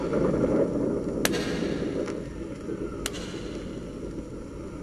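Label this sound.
clicks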